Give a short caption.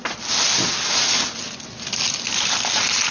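Paper and patient chart folders being handled and stacked on a desk.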